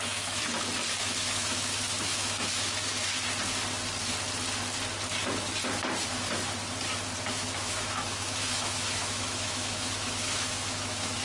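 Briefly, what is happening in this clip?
Stir-fried soba noodles with pork, onion and sliced green onion sizzling in a frying pan.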